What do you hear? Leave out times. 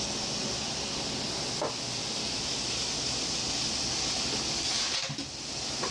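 A fizzing reaction of baking powder with poured liquid.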